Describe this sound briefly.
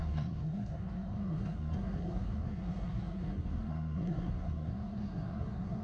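Cat 305.5E mini excavator heard from the operator's seat, its diesel engine running steadily under digging load with a whine that steps in pitch several times as the controls are worked. A few sharp knocks come through as the bucket digs in rocky ground.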